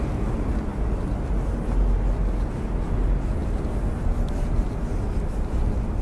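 Steady low rumble of outdoor city street ambience, even throughout with no distinct events.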